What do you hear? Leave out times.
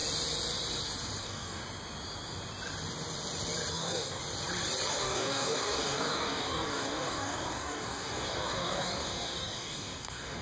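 X525 quadcopter's motors and propellers whining in flight, the pitch sliding up and down as it manoeuvres.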